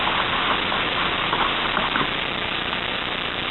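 Low steady hiss with two faint light clicks, about one and one and a half seconds in, as a paper napkin is pressed and tucked down inside a small clear plastic tub.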